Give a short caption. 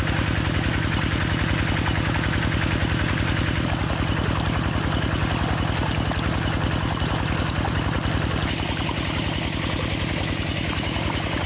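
Engine-driven water pump running steadily at a constant speed, with water gushing out of its flat discharge hose and splashing onto the ground.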